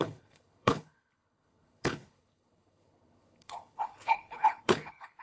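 A handful of sharp, separate taps and knocks from hands handling a plastic toy right against the microphone. Near the end comes a quick run of short, soft vocal sounds from a child.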